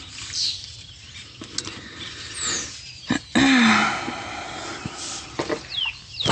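Small birds chirping outdoors in short high falling calls, with a sudden loud burst of noise about three seconds in and a few sharp rustles near the end.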